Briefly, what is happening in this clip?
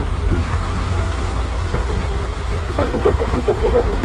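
Log truck's diesel engine running slowly under load as a steady low rumble.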